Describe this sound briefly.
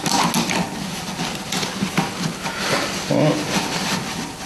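Cloth filter bag rustling as it is worked over the dust collector's outlet, with a few light metallic clicks from the steel band clamp being fitted around it.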